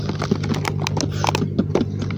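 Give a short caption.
Scattered light clicks and taps at an irregular pace over a steady low hum.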